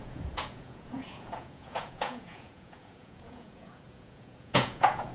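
Toy foam-dart (Nerf) blaster being worked: a few light clicks, then two sharp clacks close together near the end.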